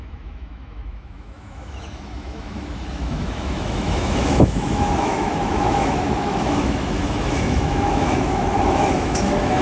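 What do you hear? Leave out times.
A double-deck electric suburban train comes into the station and runs along the platform.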